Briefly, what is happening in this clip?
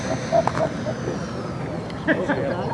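The four electric ducted fans of a modified Freewing AL-37 RC airliner making a high-speed pass.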